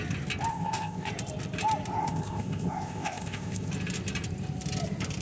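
A bicycle in motion, rattling and clicking irregularly on a rural road. In the first half, a bird gives three short bursts of quick, arching calls.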